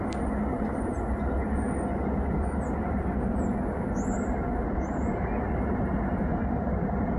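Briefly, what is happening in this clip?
Freight train diesel locomotives approaching, a steady low rumble.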